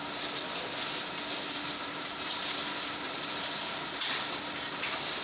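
Cement bag-packing machine running with a steady hum and hiss as paper bags are filled, with a sharp clack about four seconds in and a lighter one near the end.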